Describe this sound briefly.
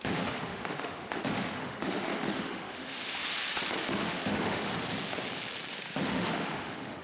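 Fireworks display: a rapid, near-continuous barrage of aerial shell bursts and crackling, bang after bang with only brief lulls.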